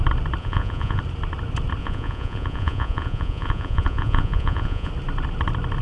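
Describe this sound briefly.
A car heard from inside its cabin while driving on a wet road: a steady low rumble of engine and tyres, with fine crackling and rattling on top.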